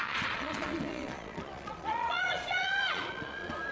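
Starting pistol fired for a 400 m race, a sharp loud bang at the very start with a noisy tail, followed by spectators cheering and high voices shouting about one and a half seconds in.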